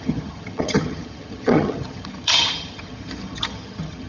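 A few sharp, small clicks and taps, the loudest about halfway through, from handling a small circuit board, wire and soldering iron while a speaker wire is soldered to its pins.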